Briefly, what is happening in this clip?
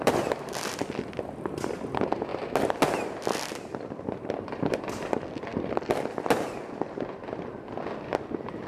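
Many fireworks going off at once at different distances: a near-constant stream of overlapping bangs and crackles.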